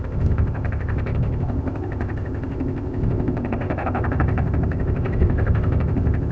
Distant whistle, power station hum, puffing steam train, Ness Cottage, Dungeness Rd, Dungeness, Romney Marsh, UK - Distant whistle, power station hum, puffing steam train
Archetypical Dungeness atmosphere. The quiet but ever present drone of the nuclear power station temporarily broken by a passing Romney, Hythe and Dymchurch Railway miniature steam engine pulling its rattling train of carriages.
South East England, England, United Kingdom